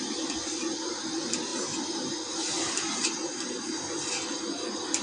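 Steady low hum with a few faint, sharp ticks scattered through it: a knife slicing a log of stiff mathri dough into small pieces, tapping the countertop.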